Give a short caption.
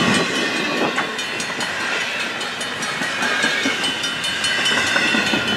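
Double-stack intermodal well cars of a long CN freight train rolling past: a steady rumble and clatter of steel wheels on the rails, with steady high-pitched tones above it.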